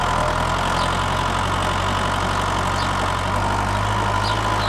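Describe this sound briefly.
Tractor engine idling with a steady low chug and faint regular ticks. Its sound shifts abruptly a few times.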